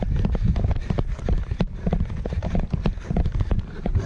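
Running footsteps on sandy dirt: a quick, irregular patter of steps over a steady low rumble of camera-mount jostle.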